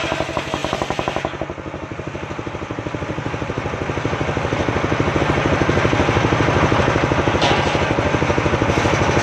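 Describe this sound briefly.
Engine of a truck-mounted circular sawmill running and driving a large circular saw blade that rips waru wood into boards, with fast, even engine pulsing under the sawing noise.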